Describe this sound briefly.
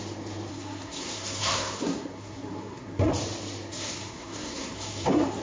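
Knocks and clatter of someone working in a kitchen: two sharp knocks.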